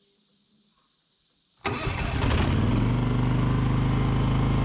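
Denyo GAW-155ES engine welder-generator electric-started after about half a year unused: about two seconds in it cranks briefly, catches at once and settles into a steady run, its battery still holding enough charge.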